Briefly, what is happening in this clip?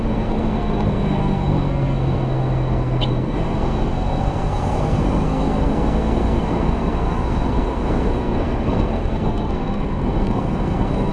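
Yamaha MT-25's 250 cc parallel-twin engine running while riding, its pitch falling and rising again and again as the throttle is rolled off and opened through the bends.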